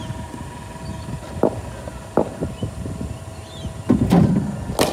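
Cricket net practice: two light knocks, then a loud thump about four seconds in, followed a moment later by the sharp crack of a cricket bat hitting the ball.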